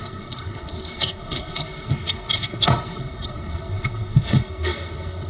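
Small clicks and taps of a phone frame and repair tools being handled and set down on a silicone repair mat, with two sharper knocks about two and a half and four seconds in.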